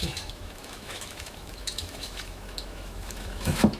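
Coarse salt crunching and rustling as halved radishes are rolled in it in a steel bowl and packed into an earthenware crock, with scattered small clicks. A louder single knock comes about four seconds in as a radish is pressed into the crock.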